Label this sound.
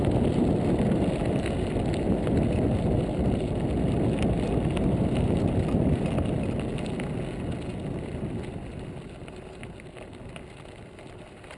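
wind noise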